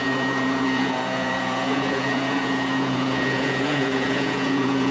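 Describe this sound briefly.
Sanitaire SC899 upright vacuum cleaner running steadily as it is pushed over carpet: a constant motor hum with a thin high whine.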